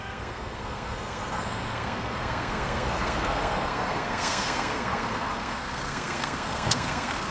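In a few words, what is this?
ambient noise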